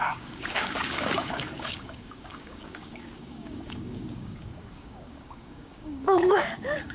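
Pool water splashing and lapping as a child swims through it, with a few sharper splashes in the first two seconds and softer sloshing after. A short burst of voice about six seconds in.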